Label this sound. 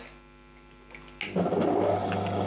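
sewing machine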